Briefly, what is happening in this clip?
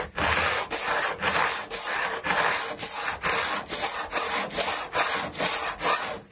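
Fret file set in a wooden block rasping back and forth over the metal fret ends along the edge of a guitar neck, in quick repeated strokes with a few short pauses. The file is taking the new frets down flush with the fingerboard edge and skimming the lacquer off there; the rasp carries on while some fret end is still left to cut.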